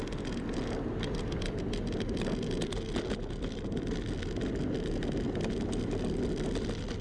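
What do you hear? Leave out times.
Steady rushing noise of a moving bicycle ride: wind on the microphone and tyre rumble on the pavement, with many small rattles and clicks from bumps in the path.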